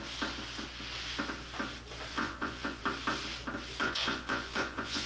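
A self-tanning mitt rubbed quickly back and forth over the skin of the leg and foot: a run of short brushing strokes, a few a second, some firmer than others.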